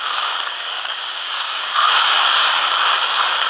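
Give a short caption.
Skis scraping and hissing over packed snow, swelling and easing with each turn.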